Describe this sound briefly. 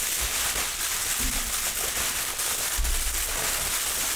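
Bubble wrap crinkling and rustling as it is folded around a flat LCD panel.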